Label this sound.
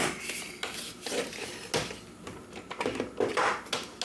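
plastic bumper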